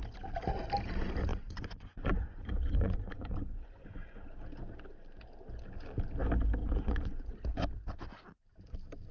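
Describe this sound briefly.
Underwater sound through a diver's camera: a low, rumbling rush of moving water with many scattered sharp clicks and knocks.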